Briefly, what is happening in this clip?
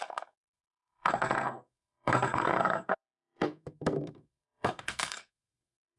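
A run of separate recordings of small objects dropped onto a hard wooden floor or desk, among them a crushed aluminium beer can, a credit card and a wicker fruit basket. Each drop is a short cluster of bounces, clatters and rattles that rings briefly and dies away, with silent gaps between drops.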